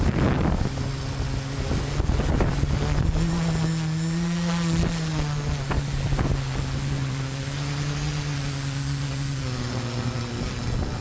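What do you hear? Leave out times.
A multirotor drone's brushless motors and 13-inch carbon propellers drone steadily, heard from the onboard camera.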